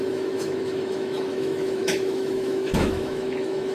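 Air fryer running with a steady hum. A single sharp knock about three seconds in is the loudest moment, with a couple of faint clicks before it.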